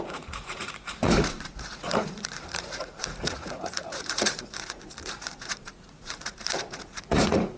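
A 3x3 speedcube being turned very fast by hand: a rapid run of clicking, clacking layer turns for about six seconds. There is a thump about a second in, and near the end a loud slap of hands hitting the Stackmat timer's pads to stop it.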